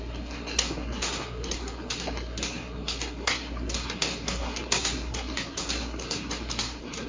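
Cats crunching dry treats: a quick, irregular run of short, crisp crunches, several a second, over a steady low hum.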